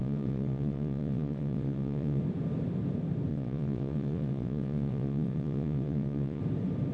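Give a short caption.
Steady cabin noise inside an Embraer E170 airliner climbing after takeoff: a deep, even roar of its GE CF34 turbofan engines and the airflow, with a thin steady whine above it.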